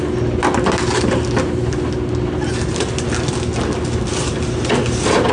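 Protective plastic film crackling and crinkling as it is peeled off a freshly painted polycarbonate RC short course truck body, in irregular clusters of small sharp crackles.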